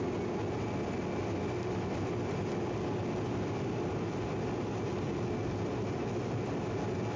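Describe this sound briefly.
Embraer 195's General Electric CF34-10E turbofan engines spooling up to takeoff thrust, heard from the cabin over the wing.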